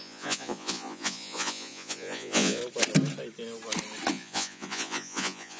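A freshly caught palometa flopping in the bottom of a boat: quick, irregular slaps and knocks as its body hits a cap and the boat's floor.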